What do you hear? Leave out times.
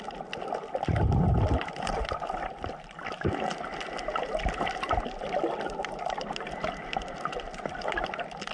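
Underwater sound of a coral reef recorded while snorkeling: a steady muffled wash of moving water, sprinkled with many small clicks and crackles.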